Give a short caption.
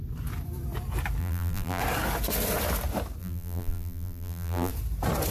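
Footsteps on loose rock rubble in a narrow mine tunnel: an irregular run of crunches, scrapes and clicks.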